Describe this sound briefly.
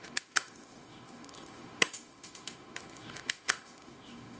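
Airsoft pistol firing single shots.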